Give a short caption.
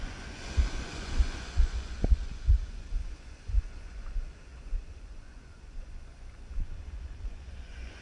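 Wind buffeting the microphone in gusty thumps over the hiss of surf washing up the beach. A high steady whine in several pitches fades in and out a few times.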